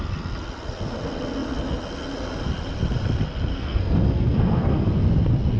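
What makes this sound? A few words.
wind noise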